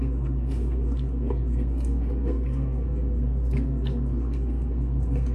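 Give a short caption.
Close-up eating sounds: chewing, and biting into raw cucumber slices, with scattered small clicks and crackles over a steady low hum.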